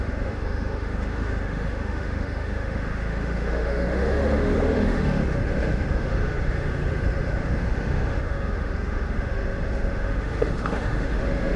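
Honda CRF300 Rally's single-cylinder engine running as the bike rides a dirt track, over a steady low rumble. About three and a half seconds in, the revs rise briefly and then drop back.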